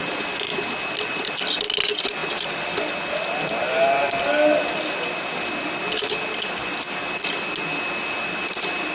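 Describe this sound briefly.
Scattered metal clicks, taps and light rattles of hand work on an inverter's sheet-metal case and fan bracket with a screwdriver.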